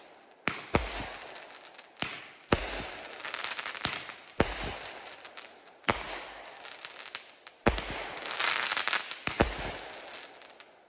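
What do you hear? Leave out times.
500g consumer fireworks cake firing shot after shot, each aerial break a heavy, thunderous bang, with crackle between the bangs.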